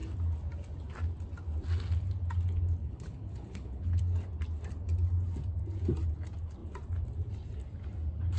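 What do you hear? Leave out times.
Water sloshing and trickling, with scattered light clicks and knocks over a low, uneven rumble.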